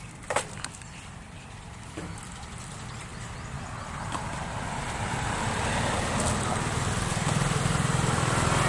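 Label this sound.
ambience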